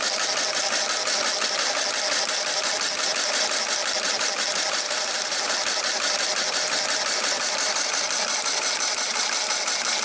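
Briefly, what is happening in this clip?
Automatic insertion machine applying sachet-packed small toys at about 340 a minute: a steady, rapid, even mechanical clatter.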